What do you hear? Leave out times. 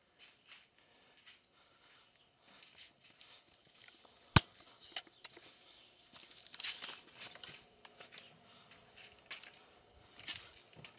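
Footsteps and camera handling noise: scattered knocks, scuffs and rustles of someone walking out through a doorway.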